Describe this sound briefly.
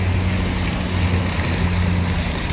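Rainwater flowing along a street curb, a steady wash of running water, over a steady low hum.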